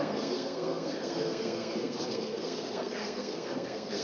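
Several people talking at once in low, indistinct voices.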